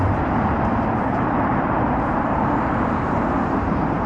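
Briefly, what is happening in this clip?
City road traffic.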